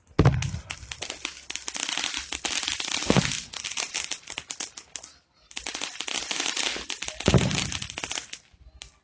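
Aerial fireworks bursting: three deep booms, about three seconds apart, each followed by a long spell of dense crackling.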